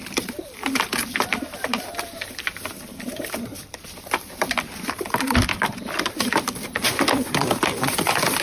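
Domestic pigeons cooing in a wooden coop, with repeated low coos, scuffling and clicking as a bird is caught and lifted out by hand, and a dull thump about five seconds in.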